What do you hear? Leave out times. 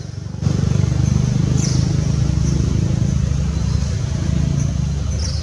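Outdoor ambience.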